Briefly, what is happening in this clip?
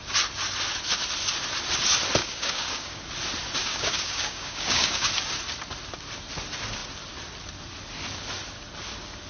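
Large clear plastic bags stuffed with goods rustling and crinkling as they are handled and shoved into a car.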